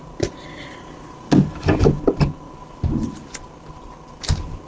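Light clicks and knocks of things being handled and set down on a desk, with one louder thump about one and a half seconds in, a cluster of duller knocks after it, and a sharp click near the end.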